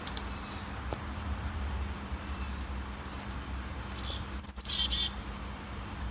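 A small songbird gives one short, high, rapid call of several notes, falling in pitch, about halfway through, with a few faint high chips near the start. A steady low outdoor rumble sits underneath.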